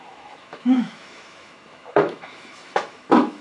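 A short closed-mouth "mm" after a sip of tea, then three sharp knocks in the second half, the loudest first and last: a ceramic mug being set down.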